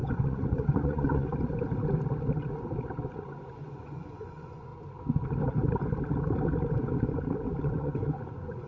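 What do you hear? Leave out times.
Scuba diver's own breathing through a regulator, heard underwater.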